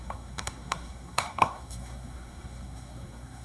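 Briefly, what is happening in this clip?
Scattered light clicks and scrapes of a small Torx screwdriver working screws out of a GPS unit's plastic back case, with the housing being handled on the bench.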